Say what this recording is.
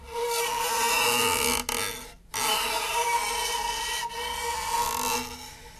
Cello bow + muted ukulele 1
A poor little ukulele being abused by a cello bow. The strings were muted with some paper in order to achieve lots of unpleasant sounds.